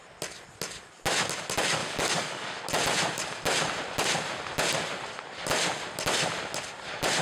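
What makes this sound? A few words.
firework cake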